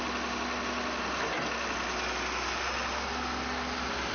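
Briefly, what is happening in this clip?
Hyundai Robex 1300W wheeled excavator's diesel engine running steadily under hydraulic load while it digs sand.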